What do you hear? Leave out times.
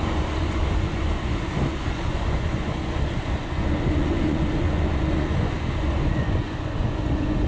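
Piaggio Beverly 300 scooter's single-cylinder four-stroke engine running under way, its pitch drifting up and down gently with road speed, over a steady rush of wind on the microphone.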